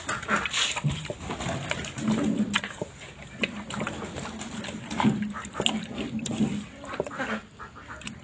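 A bare hand squeezing and mixing raw beef in a thick, wet marinade: irregular squelches and slaps, some louder than others.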